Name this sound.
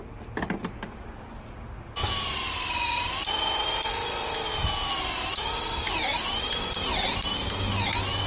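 drill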